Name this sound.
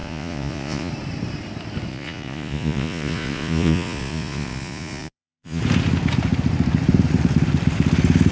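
motorcycle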